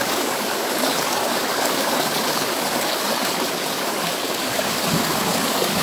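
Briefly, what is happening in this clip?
Fast-flowing, muddy river rushing steadily over rocks and branches.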